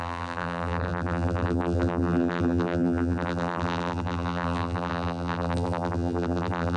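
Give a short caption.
Road traffic crossing the bridge overhead, heard from beneath the deck.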